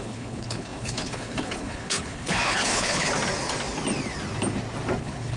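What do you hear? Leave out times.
1967 Ford Fairlane GT's V8 engine being started.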